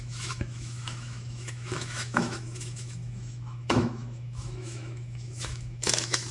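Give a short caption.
A Lord of the Rings TCG Mount Doom booster pack wrapper being crinkled and torn open by hand.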